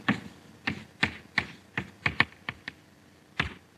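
Chalk tapping on a blackboard as words are written: a faint run of short, irregular taps, about two or three a second.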